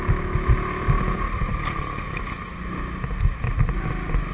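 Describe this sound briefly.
Indoor go-kart engine running as the kart drives around the track, its pitch wavering up and down with the throttle, with low rumbling and knocks from the kart and wind on the mount.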